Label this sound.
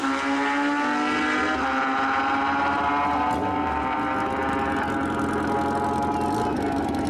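motorcycle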